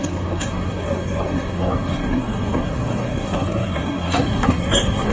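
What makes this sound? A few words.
machinery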